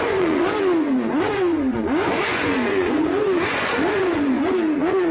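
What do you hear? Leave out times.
Motorcycle engine revved over and over in quick blips.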